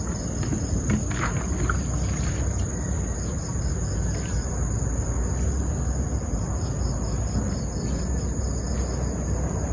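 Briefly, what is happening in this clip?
Insects chirping: a steady high-pitched buzz.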